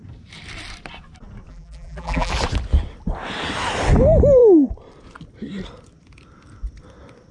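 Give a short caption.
A hooked largemouth bass thrashing and splashing at the boat's side as it is fought in and lifted out of the water, with knocks and handling noise from the rod and boat.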